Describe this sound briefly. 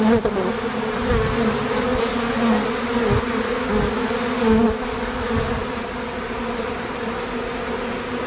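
Honey bees flying at a hive entrance: a steady buzzing hum of many wingbeats.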